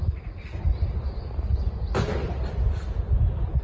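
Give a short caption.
Young azure-winged magpies calling.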